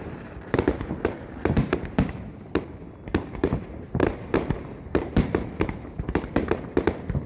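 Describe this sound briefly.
Aerial firework shells bursting in quick succession.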